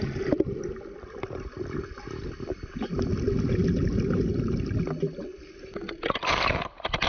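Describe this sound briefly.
Muffled underwater sound of a swimmer moving through pool water.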